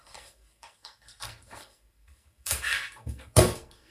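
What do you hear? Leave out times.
Kraft wrapping paper rustling and crinkling in short bursts as it is folded and creased around a small gift box.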